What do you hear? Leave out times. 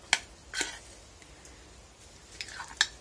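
Metal fork clicking and scraping against an opened tuna tin and the salad bowl as tuna is picked out in small pieces.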